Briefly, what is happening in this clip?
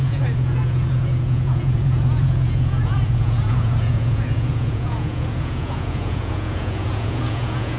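Street ambience.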